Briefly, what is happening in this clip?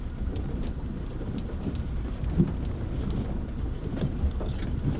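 Toyota Hilux crawling down a rough, rocky track in first gear: a steady low rumble of engine and tyres on stones, broken by a few sharp knocks as the truck bumps over rocks.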